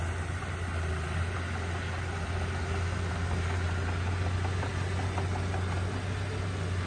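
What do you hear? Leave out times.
Komatsu D31P crawler bulldozer's diesel engine running steadily under load.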